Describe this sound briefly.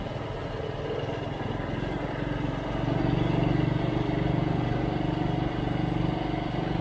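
Motorcycle engine running under way, its pitch rising and falling with speed.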